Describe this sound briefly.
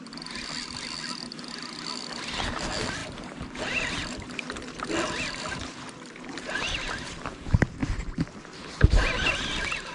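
Spinning reel and line being worked while fighting a hooked fish from the shore.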